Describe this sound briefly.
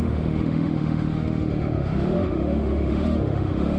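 2007 Suzuki RM-Z450 motocross bike's single-cylinder four-stroke engine under race throttle, its pitch climbing and dropping again and again as it is revved hard, backed off and shifted between corners and straights.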